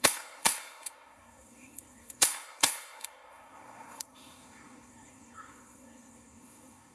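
H&R 922 .22 LR nine-shot revolver firing four shots in two quick pairs, the shots within each pair about half a second apart and the pairs about two seconds apart, followed by a few fainter cracks.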